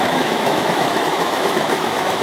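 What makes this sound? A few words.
model train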